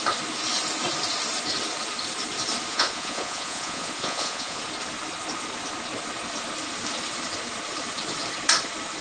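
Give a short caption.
Tempering of dried chillies, urad dal, mustard seeds, shallots and curry leaves sizzling in hot oil in a steel wok, a steady hiss, with a few sharp clicks and pops as it is stirred with a metal spatula.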